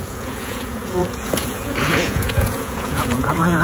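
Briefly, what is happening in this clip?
A honey bee swarm buzzing loudly, stirred up as the cluster is knocked off the swarm trap with a long branch into the hive box below. A few sharp knocks come through the buzzing.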